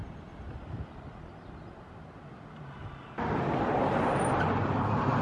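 Outdoor roadside ambience with low rumble, then a much louder stretch of road traffic noise that starts abruptly about three seconds in.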